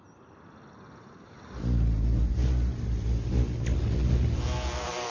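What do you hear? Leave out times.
Wing buzzing of a hovering hummingbird and a bee.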